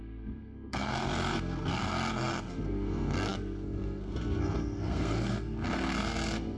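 Rock bouncer buggy engine revving hard in repeated full-throttle bursts, starting about a second in, its pitch climbing and dropping with each burst.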